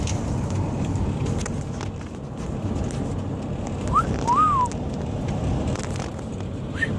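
Steady road and engine noise inside a moving vehicle's cabin, with a few brief high-pitched squeaks about four seconds in and again near the end.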